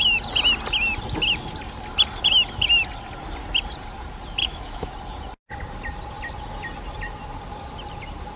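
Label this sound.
oystercatcher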